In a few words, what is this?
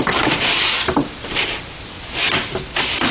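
bag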